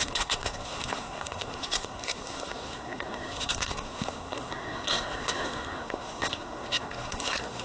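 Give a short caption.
Knife carving a peeled wooden stick: short, irregular cutting and scraping strokes of the blade shaving the wood, some sharp and clicky.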